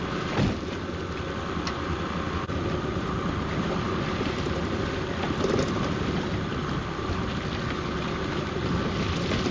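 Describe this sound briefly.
Boat engine and pot-hauling winch running steadily while a string of lobster pots is hauled.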